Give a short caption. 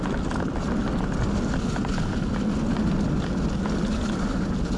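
Orbea Occam mountain bike riding over a dirt trail: a steady rush of tyre and wind noise on the action camera's microphone, slowly getting louder.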